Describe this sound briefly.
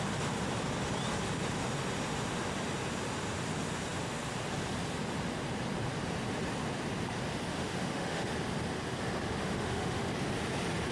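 Ocean surf breaking and washing over a rocky shore.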